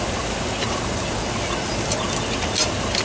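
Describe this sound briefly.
Tongs laying quail on a charcoal grill grate: a few light metal clicks scattered over a steady low hiss.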